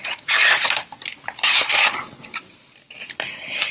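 Paper rustling as a page of a large picture book is turned, in a few short crinkly bursts.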